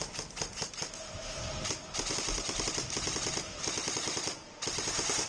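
Matrix S&T M4 airsoft electric gun firing: a quick run of single shots in the first second, then three full-auto bursts, the last ending just before the close.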